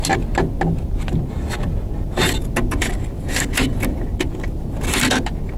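Scattered light clicks and taps of a printer circuit board and its fittings being handled and set back into place, with a louder cluster of clicks about five seconds in.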